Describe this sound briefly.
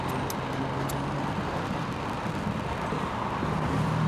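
Steady road traffic with cars and heavier vehicles going past and a low engine drone throughout.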